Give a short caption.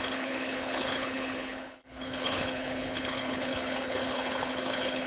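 Electric hand mixer running steadily, its beaters whipping vanilla mousse powder into cold milk until it foams up and thickens. Irregular clicks come from the beaters against the glass bowl.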